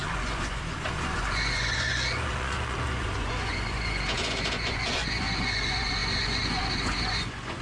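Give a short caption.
A rock-crawling four-wheel drive's engine working under load over rocks.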